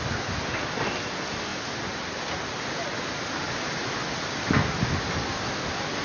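Steady rushing noise of a storm, wind and heavy rain, with a brief low rumble about four and a half seconds in.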